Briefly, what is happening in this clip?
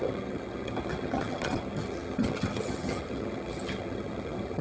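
A few separate knocks and clicks of small hard objects being handled.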